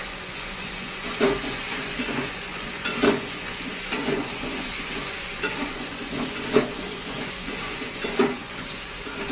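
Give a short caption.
Boiled potato chunks frying in oil in a metal kadai, sizzling steadily.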